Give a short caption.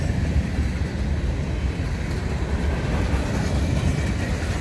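Freight train cars rolling past: a steady loud rumble of steel wheels on the rails with clickety-clack over the joints.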